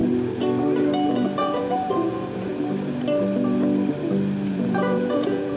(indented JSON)
{
  "title": "Le Plateau-Mont-Royal, Montreal, QC, Canada - Improvisation from a stranger who play a modified electracoustic kora in the park Lafontaine",
  "date": "2016-09-05 03:14:00",
  "description": "Improvisation from a stranger who play a modified electracoustic kora in the park Lafontaine\nREC: DPA 4060, AB",
  "latitude": "45.53",
  "longitude": "-73.57",
  "altitude": "41",
  "timezone": "America/Toronto"
}